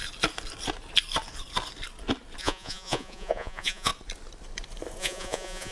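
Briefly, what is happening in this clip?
A person crunching and chewing shaved ice dusted with matcha and milk powder, close to the microphone. Crisp crackling bites follow one another without pause throughout.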